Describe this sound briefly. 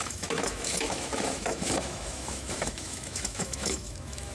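A fabric storage bag and its contents being handled and pressed into place by hand: irregular rustling, scraping and soft knocks.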